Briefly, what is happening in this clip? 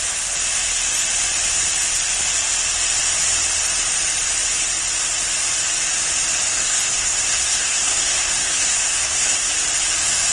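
A power sanding tool running steadily against the steel blade of Heinisch #12 tailor's shears, grinding pits and discoloration off the blade surface. It makes a continuous high hiss with a faint steady hum beneath it.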